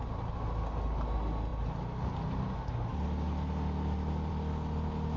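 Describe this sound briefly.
Engine of a small vehicle running as it drives along, a steady low drone whose pitch steps up and down a few times with changes in speed.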